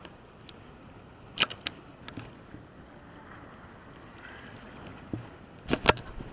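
Shallow sea water sloshing around a large fish being released by hand. There are brief sharp splashes about one and a half seconds in and again near the end.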